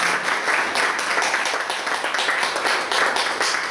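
A small audience applauding, many overlapping hand claps, dying away near the end.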